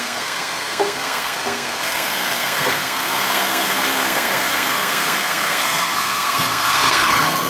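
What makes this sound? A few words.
hiss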